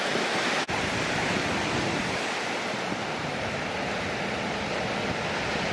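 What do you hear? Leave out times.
Ocean surf: heavy waves breaking and washing through, with wind buffeting the microphone in low rumbles. The sound changes abruptly several times.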